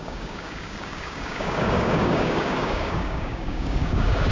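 Mediterranean surf breaking on the beach, with wind rumbling on the microphone; the wash of the waves swells louder about two seconds in.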